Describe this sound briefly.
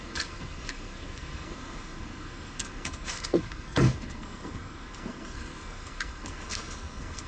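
Scattered light clicks and knocks of gear being handled.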